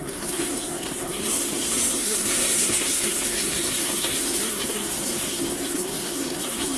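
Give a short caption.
Seasoned fish head shallow-frying in oil in a wok.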